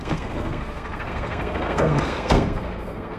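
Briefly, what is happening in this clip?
DAF truck's diesel engine running with a steady low rumble.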